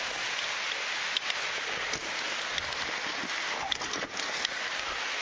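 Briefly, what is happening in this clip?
Steady rush of falling water, a waterfall pouring down into the pothole.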